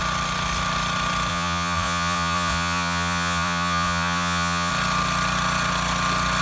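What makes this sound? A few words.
tiller engine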